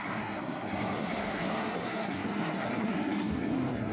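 Jet noise from a Dassault Rafale fighter's twin Snecma M88 turbofans as it passes low overhead on its landing approach. It is a loud, continuous rush whose pitch falls slowly as the jet goes by.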